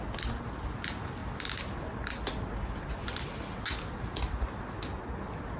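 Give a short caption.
Irregular small clicks and taps of fingers and metal parts being handled at a motorcycle's Keihin FCR carburetor.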